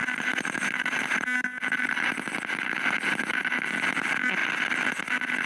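Handheld spirit box sweeping rapidly through radio stations, putting out a continuous choppy hiss of static through its small speaker, with a brief pitched buzz about a second in.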